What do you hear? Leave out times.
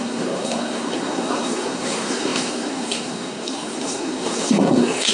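Fingers mixing rice with a soft mashed vegetable paste on a stainless steel plate: soft wet squishing and light clicks against the steel.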